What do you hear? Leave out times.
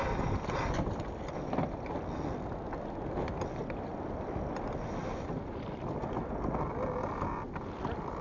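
Wind buffeting the microphone over the rush of water along the hull of a sailboat heeled under sail.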